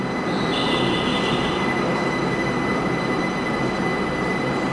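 Linimo HSST maglev train moving past the station platform's screen doors: a steady running hum with a thin high whine over it.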